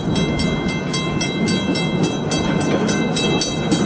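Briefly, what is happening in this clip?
Narrow-gauge steam train running along its track as heard aboard: a steady rumble of wheels on rail with thin high-pitched tones coming and going.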